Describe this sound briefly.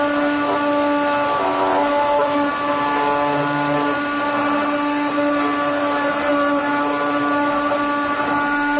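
Hobby CNC router engraving grooves into a wooden board: its small DC-motor spindle whines steadily while a bit cuts the wood, over stepper-motor tones that come and go and change pitch as the machine moves between cuts.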